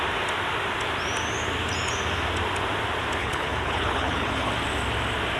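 Steady outdoor background hiss with a low rumble that swells slightly in the middle, and a brief, faint high-pitched chirp about one and a half seconds in.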